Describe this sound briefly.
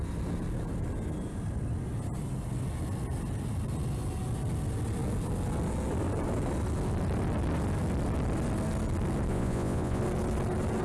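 Kawasaki Ninja ZX-6R's inline-four engine running hard around a track under heavy wind rush, its pitch slowly rising and falling.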